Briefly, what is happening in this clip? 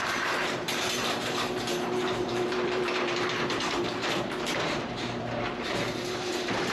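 Sectional garage door closing on its opener.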